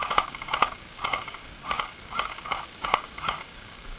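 Airsoft rifle firing single shots: about ten short, sharp cracks in quick succession, roughly two or three a second at uneven intervals.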